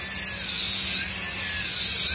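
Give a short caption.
Small toy RC helicopter's coaxial rotors and tiny electric motors whining in flight.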